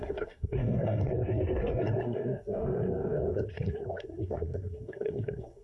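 A snorkeler breathing through the tube, heard through an underwater camera: hollow, rushing breaths a second or two long, one after another, with water noise around them.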